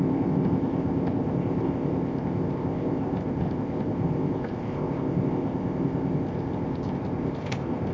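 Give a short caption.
Close-up chewing of a crusty sausage pizza slice, wet, squishy mouth sounds with a few sharp clicks, over a steady background hum.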